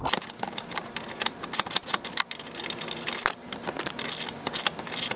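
Socket ratchet clicking in rapid, uneven runs as it turns the nut off a lawn tractor's tie-rod end.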